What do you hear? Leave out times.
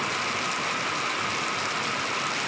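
Heavy rain pouring down onto a paved street, an even, unbroken hiss.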